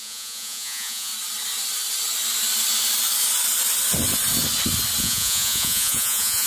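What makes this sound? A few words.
drone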